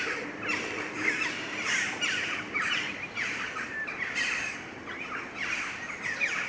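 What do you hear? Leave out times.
Many small birds chirping and singing at once, a dense run of short, quick calls and pitch glides that goes on without a break.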